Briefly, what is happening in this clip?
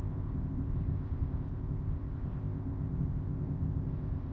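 2022 BMW 230i's turbocharged four-cylinder engine and exhaust under way, with a steady low rumble and road noise. The engine note climbs in pitch under throttle a few times.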